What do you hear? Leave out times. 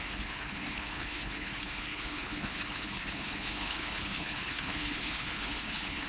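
CNC pole shut-welding machine running a submerged-arc weld along the pole's single longitudinal seam: a steady hiss over a constant hum, with a few faint ticks.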